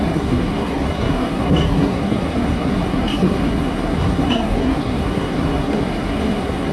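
Steady hum of a CNC vertical machining centre while a spindle touch probe picks up on the blocks. Three short high beeps come about one and a half, three and four and a half seconds in, with a few faint clicks.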